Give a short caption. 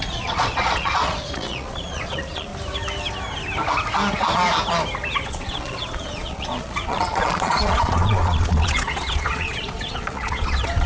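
A group of ducklings peeping continually, many short high calls overlapping.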